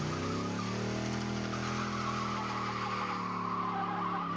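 Mid-1950s Chevrolet sedan doing a burnout: the engine is held at high revs while the spinning rear tyre squeals steadily. The revs drop briefly near the end.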